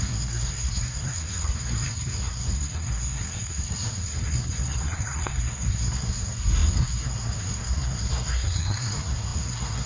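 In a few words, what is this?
cricket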